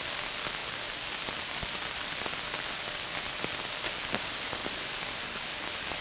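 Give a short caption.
Steady hiss of an old film soundtrack, dotted with small crackles and clicks.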